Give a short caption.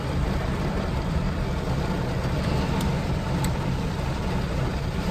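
Heavy rain falling on a car's roof and windows, heard from inside the cabin as a steady hiss over a constant low rumble.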